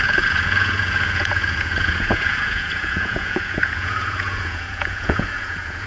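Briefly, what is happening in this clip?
Engines running steadily, from a motorcycle idling and a small tractor's diesel working in the mud close by, with many scattered sharp knocks and clatters.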